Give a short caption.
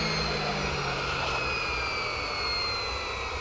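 Small 54 mm model jet turbine winding down: its whine falls steadily in pitch and fades.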